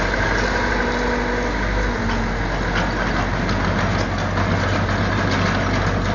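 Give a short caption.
Heavy-equipment diesel engine running steadily, with a low, even hum.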